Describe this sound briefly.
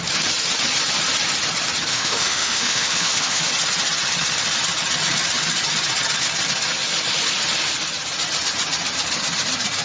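Grain destoner (double-layer stone removal machine) running: a steady, fast mechanical rattle from its vibrating screen deck.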